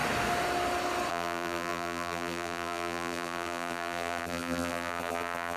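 In-ground pool pump running steadily while priming, pulling trapped air in from the main drain line as its valve is eased open. A faint steady tone sounds through it and stops about three and a half seconds in.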